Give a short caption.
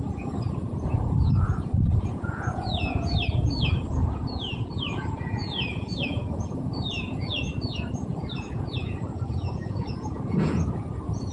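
Small birds chirping: repeated clusters of short, quick high chirps over steady outdoor background noise.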